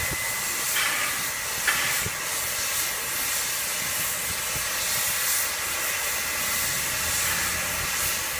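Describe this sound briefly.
NSWGR 36 class steam locomotive 3642 hissing steadily as steam escapes while it stands on a slowly turning turntable, with a faint high whistling tone running through the hiss.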